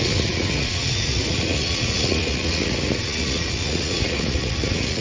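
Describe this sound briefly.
Hart 40V brushless battery string trimmer running, its line whirring through tall grass, over a steady low rumble.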